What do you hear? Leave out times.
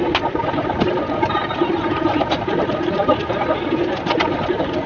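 Bricklayer's steel trowel clinking and tapping on bricks and mortar.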